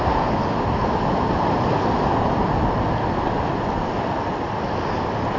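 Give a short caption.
Ocean surf washing up on a sandy beach, with wind on the microphone.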